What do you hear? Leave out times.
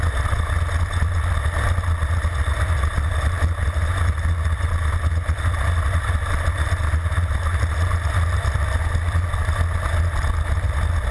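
Steady, loud wind rush and low rumble on a handlebar-mounted camera's microphone as a road bike descends at high speed.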